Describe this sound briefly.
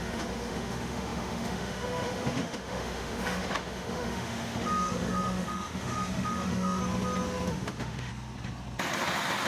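Case skid steer's diesel engine running with a Centerline HS-57 manhole cutter attachment.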